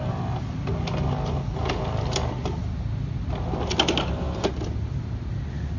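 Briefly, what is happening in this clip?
Sharp VC-MH72 VHS video recorder's tape mechanism working after stop: a series of sharp mechanical clicks and clunks over a low steady motor hum as the tape unloads and the cassette is ejected.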